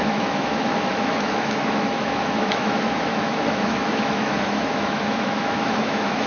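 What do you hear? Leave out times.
Steady mechanical whir of a running fan-type machine, with a constant high whine over it and a couple of faint ticks.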